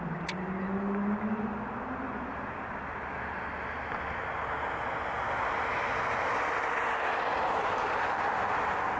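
A passing vehicle: broad noise that swells to its loudest about seven and a half seconds in, then eases off. Before that, a low droning hum wavers in pitch and fades out about one and a half seconds in, with one sharp click just under half a second in.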